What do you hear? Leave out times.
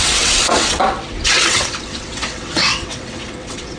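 A frying pan being handled at the stove: a few sharp knocks and clinks.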